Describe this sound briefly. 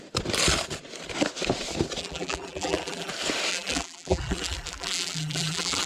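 Bubble wrap crinkling and crackling in the hands as a part is unwrapped.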